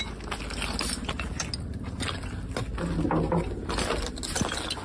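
Footsteps crunching over broken slate and brick rubble, with irregular clicks and scrapes of debris shifting underfoot; one sharp click about halfway through is the loudest.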